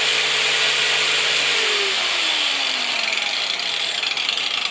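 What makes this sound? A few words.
angle grinder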